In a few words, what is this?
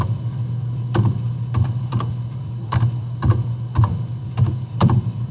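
computer keyboard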